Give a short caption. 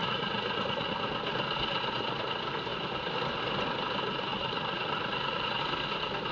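JENZ HEM 593-R truck-mounted wood chipper running steadily while chipping poplar logs and blowing the chips out of its discharge spout: a continuous loud mechanical drone with a steady high whine.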